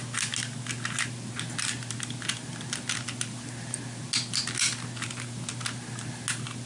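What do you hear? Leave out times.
Hard plastic pieces of a 3x3 Rubik's cube clicking and snapping as they are fitted into the cube by hand. The clicks come irregularly.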